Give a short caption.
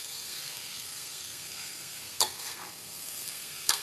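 Pieces of meat sizzling in oil in a wok over a gas burner while a metal spatula scrapes and knocks against the wok, stir-frying them.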